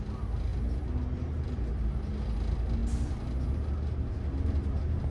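Steady low rumble of a moving road vehicle, starting after a brief moment of silence.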